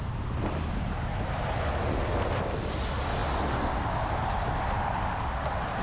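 Strong wind buffeting the microphone: a heavy, steady low rumble with a broad rush over it.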